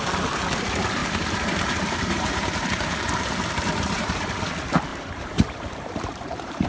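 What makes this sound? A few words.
meltwater stream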